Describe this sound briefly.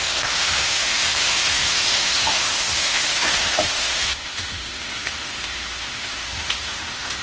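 Pork stir-fry sizzling in a hot nonstick frying pan as it is stirred.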